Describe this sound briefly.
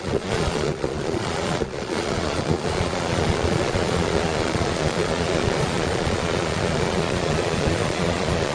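Surf washing in over a shallow sandy beach, with wind buffeting the microphone.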